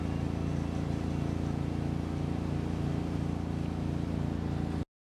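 Wake boat's inboard engine running steadily under load, with a hiss of churning water and wind over it. The sound cuts out abruptly near the end.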